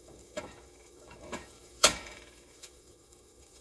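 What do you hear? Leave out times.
Peeps marshmallows frying faintly in a nonstick skillet, with a few light clicks of a spatula against the pan.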